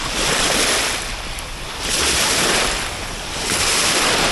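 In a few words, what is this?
waves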